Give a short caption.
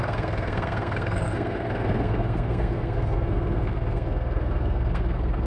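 UTB Universal 650 tractor's four-cylinder diesel engine running, heard from inside the cab.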